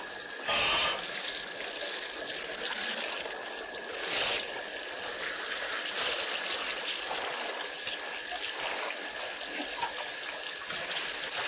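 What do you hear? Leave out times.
Water splashing and sloshing as elephants drink at a waterhole, over a steady hiss, with a few louder splashes scattered through.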